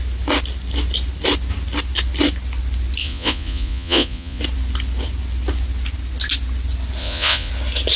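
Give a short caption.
Close-up eating sounds of a black wafer ice cream cone with ice cream: crisp crunching bites and wet chewing.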